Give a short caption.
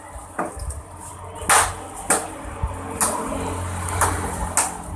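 Tableware clinking and knocking.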